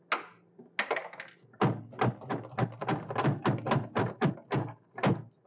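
Cordless drill-driver with a quarter-inch socket bit backing out the screws of a refrigerator's evaporator cover. It gives a rapid run of sharp clicks, about five a second, with a couple of short pauses, over a low motor hum.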